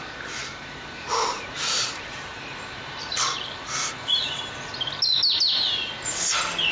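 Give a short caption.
Birds singing and chirping in short twittering phrases scattered through.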